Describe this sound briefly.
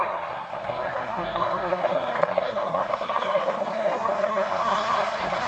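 Engines of a giant four-engine radio-controlled model B-29 bomber running as it flies past, their pitch dropping as it passes.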